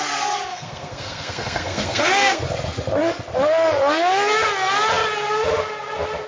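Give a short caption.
Naturally aspirated three-rotor Mazda 20B rotary engine in a rally-built Mazda RX8, run hard past the camera.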